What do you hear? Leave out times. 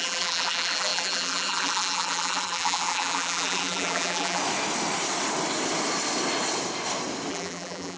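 Boeing 737-200's Pratt & Whitney JT8D low-bypass turbofans on final approach. The sound grows louder as the jet nears.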